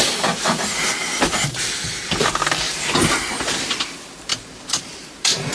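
Knocks and clatter of a person settling into a Kubota tractor cab, handling the controls, with two sharper knocks in the middle. Near the end a steady hum starts as the key is switched on and the dash lights come up, before the engine is started.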